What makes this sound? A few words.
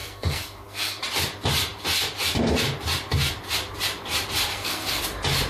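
paintbrush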